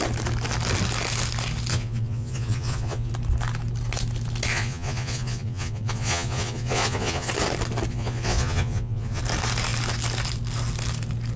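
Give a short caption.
Plastic wrappers of Panini Prizm football card packs crinkling and tearing as the packs are ripped open and the cards handled, in irregular bursts throughout. A steady low hum runs underneath.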